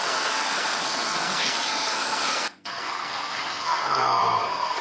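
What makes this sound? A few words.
sigh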